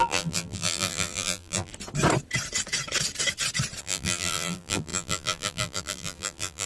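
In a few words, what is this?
electric drill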